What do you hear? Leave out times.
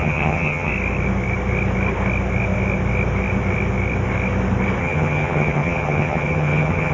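A night animal calling.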